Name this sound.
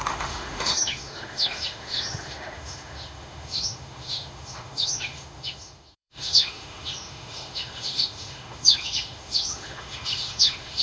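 bird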